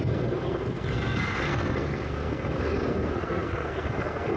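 Motorbike riding along a street: its engine running with a steady low rumble of road and wind noise.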